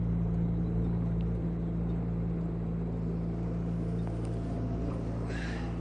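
Yamaha outboard motor on a wooden lake boat running steadily at a constant pitch, under way across open water. A brief hiss comes in near the end.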